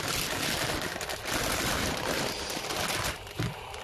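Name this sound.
plastic packaging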